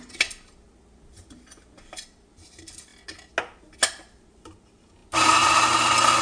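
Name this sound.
coffee grinder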